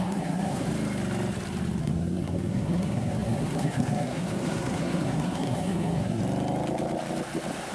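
ATV engine running hard under load while stuck in deep mud. Its pitch drops about a second in, then holds steady. Near the end the sound turns rough and uneven as the wheels churn and mud splashes while the machine is worked free.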